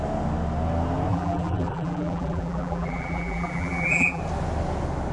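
A single shrill whistle blast about three seconds in, held for just over a second and rising slightly at the end: a police traffic officer's whistle signalling traffic to stop. Under it a lorry's diesel engine idles steadily.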